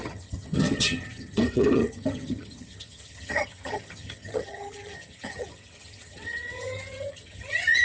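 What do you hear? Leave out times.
Bamboo poles and firewood knocking and clattering as they are moved, with short low calls in between.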